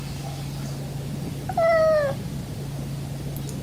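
A domestic cat gives a single short, pure meow about two seconds in, its pitch sliding slightly down at the end. A faint steady low hum runs underneath.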